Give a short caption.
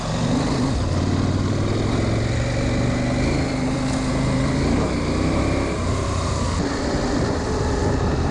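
Adventure motorcycle engines running while riding off-road, heard from handlebar-mounted cameras.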